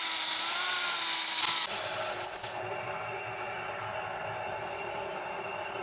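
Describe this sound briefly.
Electric angle grinder with a foam-backed sanding disc sanding a wooden dish spinning on a wood lathe, its whine dipping and rising several times as it bears on the wood.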